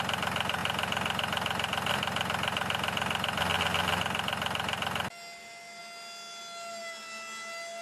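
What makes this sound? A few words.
toy motor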